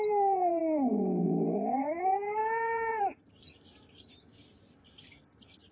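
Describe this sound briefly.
Domestic cat caterwauling.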